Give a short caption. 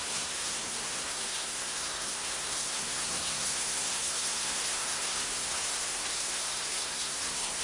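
Heavy rain falling steadily in a thunderstorm.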